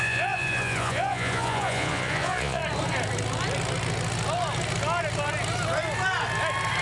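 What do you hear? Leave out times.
Demolition-derby truck engines running steadily under a crowd's shouting and chatter.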